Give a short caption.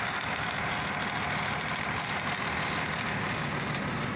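Mercedes-Benz OH 1518 bus's rear-mounted six-cylinder diesel engine idling steadily.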